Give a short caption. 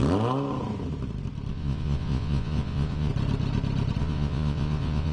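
Suzuki Bandit 600's inline-four engine running through a GP-style aftermarket exhaust with its baffle fitted, revved by hand on the stand. It idles steadily.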